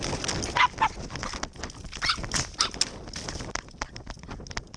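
Action camera riding on a running dog's harness: fast, irregular clicks and knocks from footfalls and the jostled harness and mount, over a low rumble of wind and buffeting. A couple of short, high dog yelps come about a second in and again around two and a half seconds.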